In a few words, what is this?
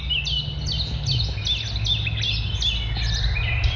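bird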